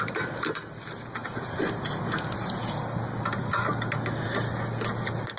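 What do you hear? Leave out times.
Scattered metallic clicks and knocks of a BMW X3's rear brake caliper and pads being pried and worked loose with a screwdriver.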